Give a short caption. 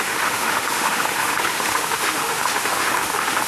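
A pan of chicken and papaya soup at a steady rolling boil, bubbling with many small pops.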